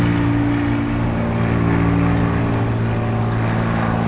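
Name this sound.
engine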